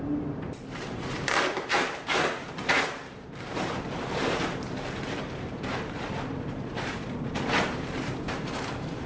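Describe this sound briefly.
Irregular handling noises: a series of knocks, clicks and rustles, as of objects being picked up, moved and set down.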